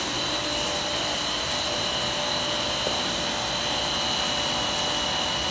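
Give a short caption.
Air bubble film (bubble wrap) machine running: a steady, even drone and hiss with two steady high whines over it.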